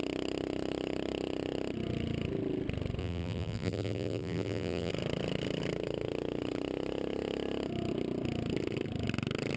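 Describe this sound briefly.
Small dirt-bike engine running hard at high revs, picked up close by a helmet-mounted camera. The pitch drops and climbs again several times as the throttle is eased and reopened through the turns.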